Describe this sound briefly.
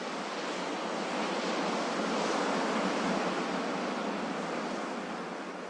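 Ocean waves breaking on a beach.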